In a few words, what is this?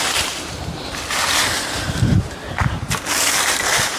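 rake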